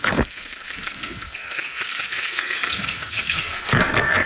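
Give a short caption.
Airsoft guns firing.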